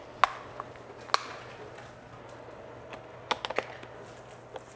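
A few sharp light clicks and taps of kitchen containers and utensils being handled, with a quick cluster of them midway, over a faint steady low hum.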